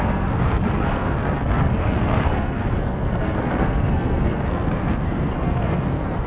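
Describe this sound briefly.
Wind buffeting the microphone of a chest-mounted camera on a road bike moving at speed: a loud, steady rumbling rush with no breaks.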